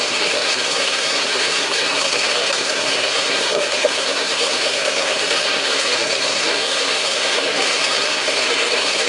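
Tractor diesel engine running steadily, heard close up from on its hood, with two light knocks about three and a half seconds in.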